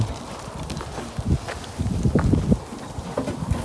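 Irregular footsteps and soft thumps on loose dirt, bunched together around the middle.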